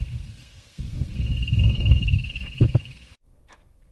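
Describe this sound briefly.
A loud low rumbling sound with a steady high tone over it comes in two stretches.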